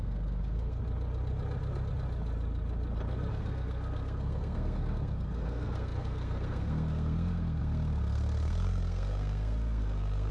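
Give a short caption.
Sporting trials car engine running under load through a hillside section, its pitch rising and falling repeatedly as the throttle is worked.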